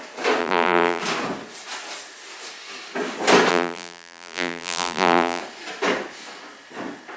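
Sheet-metal wheel arch repair panel being handled and offered up against a van's body: about six separate knocks and clatters of metal on metal, the first the loudest.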